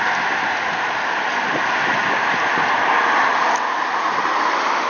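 Airbus A320 jet engines at takeoff thrust, a steady loud roar with a faint steady whine running through it.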